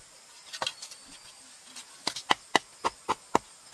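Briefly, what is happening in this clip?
A short length of wood used as a mallet, knocking bamboo stakes into the ground in quick runs of several blows with short pauses between. A steady high insect drone runs behind it.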